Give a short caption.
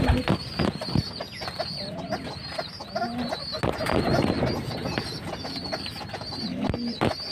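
Doves cooing in repeated low, rising-and-falling phrases, with a thin high bird chirping steadily above them.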